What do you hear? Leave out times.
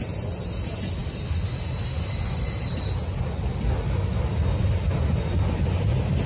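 CSX freight train of autorack cars rolling past, with a steady low rumble of wheels on rail and high-pitched wheel squeals that come and go.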